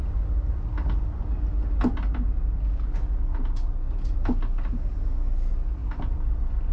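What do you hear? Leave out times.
Steady low drone of the escort tug's engines heard inside the wheelhouse.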